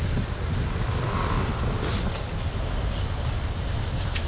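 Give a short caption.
Wind rushing over the microphone of a camera on a moving bicycle, a steady low rumble, with traffic noise underneath.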